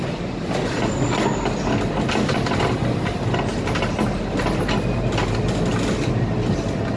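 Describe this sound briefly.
Scania K320 IA articulated city bus on the move, heard from the driver's cab: a steady engine drone with frequent clicks and rattles, growing gradually louder.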